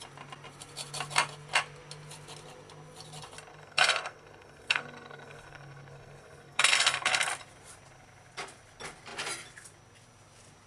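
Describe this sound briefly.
Fresh ginger being grated on a small metal hand grater over a plate.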